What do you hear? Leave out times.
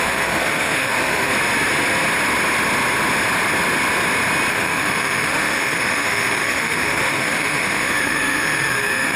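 Drag-racing motorcycle engine, heard from on board.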